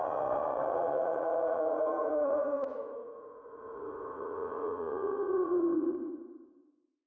Sound effects > Animals
CREAHmn Werewolf Howl, Single Nicholas Judy TDC
A single werewolf howl.
Blue-brand, Blue-Snowball, coyote, dog, echo, halloween, horror, howl, single, werewolf, wolf